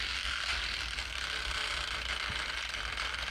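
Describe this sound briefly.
LEGO Ninjago spinner toy set spinning in its hand launcher.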